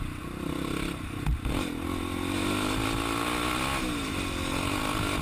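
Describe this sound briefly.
Kawasaki KFX400 quad's single-cylinder four-stroke engine, heard onboard, revving up and falling back again and again as it is ridden hard over a rough dirt track. The chassis clatters over bumps, with a couple of sharp knocks.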